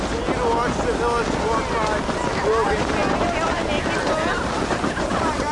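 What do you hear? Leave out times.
Wind buffeting the microphone, with many voices calling and chattering at once in the background.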